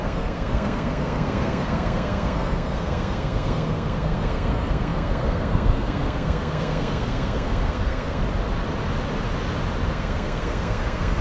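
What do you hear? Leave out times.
Ocean surf washing over jetty rocks, a continuous rushing that swells now and then, with wind buffeting the microphone.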